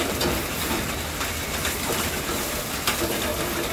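Steady hiss of rain falling, with a few faint clicks of a metal spatula against the grill grate.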